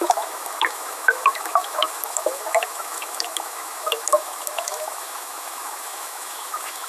still waters and the odd waterboatman?